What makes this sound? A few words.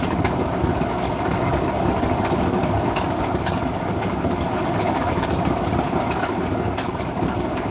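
washing machine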